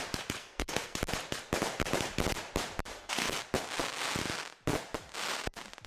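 Two consumer firework batteries (cakes) firing together: a rapid, irregular string of shots and aerial bangs with dense crackle between them.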